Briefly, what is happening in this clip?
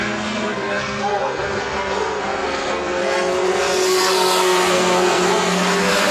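Several four-cylinder Hornet-class race cars running laps on a dirt oval, their engines rising and falling in pitch.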